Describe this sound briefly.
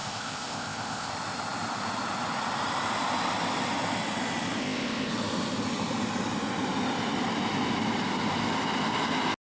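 Twin Lambert Kolibri model jet turbines of a 1:6-scale Pilatus PC-24 running as the model taxis: a steady jet rush with a high turbine whine whose pitch dips and rises slightly. It grows a little louder.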